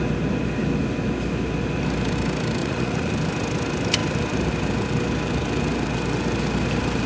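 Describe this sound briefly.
Steady low rumble and hiss of a 1974 broadcast audio feed with no one speaking, with a faint high steady tone and three light clicks spread through it.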